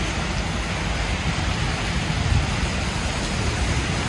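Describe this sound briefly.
Rain-soaked city street ambience: steady rain hiss with traffic.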